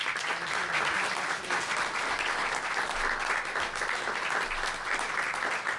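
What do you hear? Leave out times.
Audience applause.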